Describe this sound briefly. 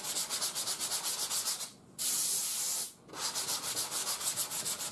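Sandpaper on a rubber hand block scrubbed back and forth over primer surfacer on a car panel: continuous stroke-by-stroke scratching, broken by a few short pauses. This is block sanding to cut the remaining guide coat out of the low spots.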